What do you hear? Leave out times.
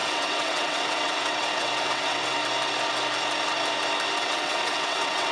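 Metal-turning engine lathe running with a large faceplate fixture spinning.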